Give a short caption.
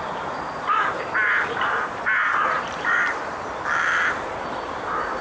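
Rooks cawing: about ten short caws at irregular intervals, some in quick succession, over a steady background hiss.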